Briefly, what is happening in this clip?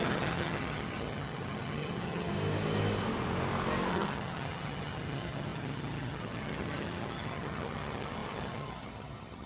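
Street traffic with engines running.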